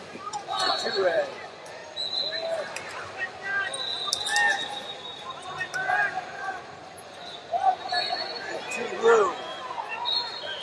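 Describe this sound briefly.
Wrestling arena ambience: scattered, unintelligible shouting from coaches and spectators, with repeated short, high-pitched whistle-like tones and occasional thuds from bodies hitting the mat.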